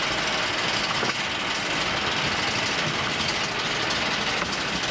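Steady, even running noise of concrete block production-line machinery: the chain conveyor and drive motors carrying a pallet board into the pallet lifter.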